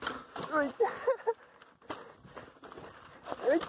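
Short vocal exclamations from the rider over the rattle of a lowered bicycle riding a rough, rocky trail, with a few sharp knocks about two seconds in.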